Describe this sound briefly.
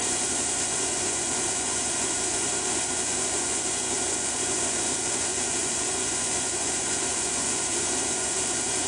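Steady running noise of an alternator-driven Tesla coil rig: a constant hiss with a hum of several steady tones beneath it, unchanging throughout.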